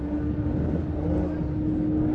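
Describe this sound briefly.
Drag-racing car engines at full throttle. First a launch, its pitch climbing and stepping at each gear change.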